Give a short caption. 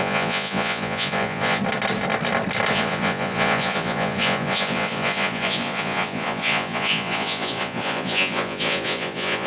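Thin stream of water from a kitchen tap splashing into a stainless steel sink while a cat laps at it, a rapid, irregular patter of clicks over a steady rush of water.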